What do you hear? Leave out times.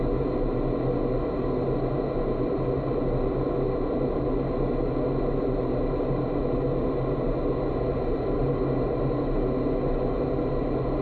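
Steady rush of air inside the flight chamber of an indoor vertical wind tunnel, driven by the tunnel's fans, with a few steady high tones over the noise.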